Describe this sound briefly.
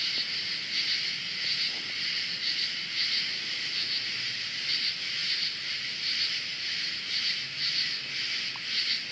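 A chorus of night insects: a steady, high-pitched, evenly pulsing trill.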